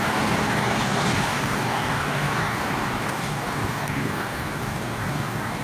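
EMD diesel locomotive running at low throttle as it creeps slowly along rough track, a steady rumble that eases slightly quieter, with a few faint clicks.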